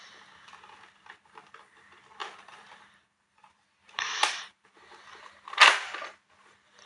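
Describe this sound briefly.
Nerf Accu-Rival Forerunner pump-action blaster being handled: rounds pushed into its internal magazine and the pump worked, giving rattles and sharp plastic clacks.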